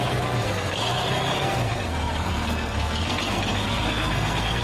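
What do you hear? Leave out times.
1971 Chevrolet C60 truck's six-cylinder diesel engine idling and being revved up and back down several times, with a few short sharp noises along the way.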